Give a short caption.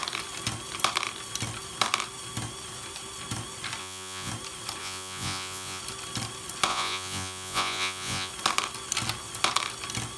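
Lego Great Ball Contraption fork-lift module running: a steady motor and gear whir, with frequent clicks and clatter of plastic balls as the forks pick them up and lift them.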